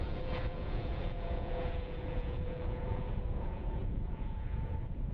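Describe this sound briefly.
Boeing 787-8 Dreamliner's twin turbofan engines at takeoff thrust as the jet lifts off and climbs past: steady, loud engine noise over a deep rumble.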